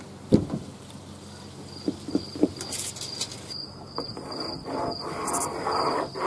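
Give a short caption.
Scattered clicks and knocks of a tape measure and pencil being handled on a sheet of MDF.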